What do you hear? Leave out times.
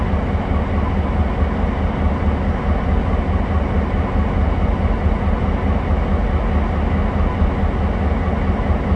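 Three diesel locomotives idling together, a steady low engine drone.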